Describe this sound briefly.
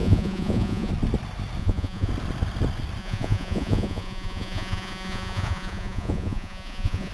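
Motorcycle engine running at low revs as the bike rides slowly past close by through a cone slalom.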